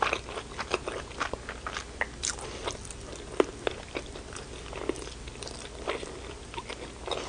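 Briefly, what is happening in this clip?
Close-miked chewing of crispy breaded fried chicken wings: many sharp, irregular crunches of the fried crust between the teeth.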